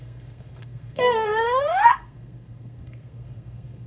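A child's drawn-out "uhh" of about a second, starting a little after a second in, high-pitched and sliding down then up in pitch, over a faint steady low hum.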